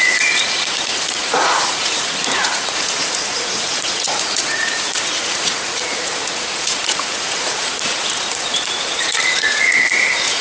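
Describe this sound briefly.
A knife whittling a green wood stick, with scattered sharp clicks and scrapes as the blade bites.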